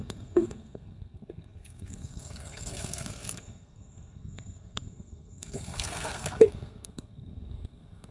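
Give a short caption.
Water poured from a plastic bottle into an empty metal camping pot in two pours.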